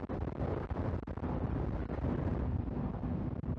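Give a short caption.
Motorcycle at sustained high speed, with heavy wind rush over the microphone and the engine's note climbing slowly as it pulls.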